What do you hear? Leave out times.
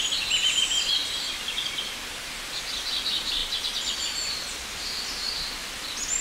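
Small birds chirping and singing: many short high calls and quick rising and falling notes, coming in loose clusters over a faint steady hiss.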